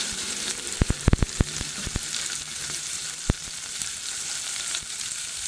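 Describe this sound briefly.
Sliced onions and green chillies frying in hot oil in an aluminium pressure cooker: a steady sizzle with scattered clicks and knocks as the chillies go in and a spatula stirs. The onions are being sautéed until they change colour.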